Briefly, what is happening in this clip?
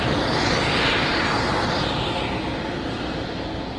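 Steady, noisy rumble from the explosion and fire at the base of SpaceX's Starship Booster 7, fading slowly. It comes from an unexpected ignition during Raptor engine testing.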